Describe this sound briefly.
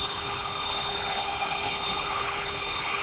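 Dirt Devil Quick Flip Pro cordless hand vacuum running steadily: an electric motor whine over rushing suction air, as its crevice nozzle is worked over car floor carpet.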